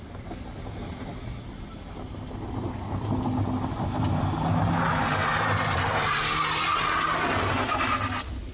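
A Toyota Calya MPV's engine revving hard under load as it climbs a loose dirt ramp, its tyres spinning and scrabbling on the gravel with a gritty hiss. The sound builds from about three and a half seconds in, is loudest as the car passes close, and stops abruptly near the end.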